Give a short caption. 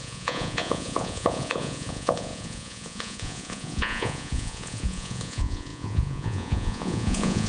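Sliced onions and aromatics sizzling in hot oil in a pot as the sauté base is started.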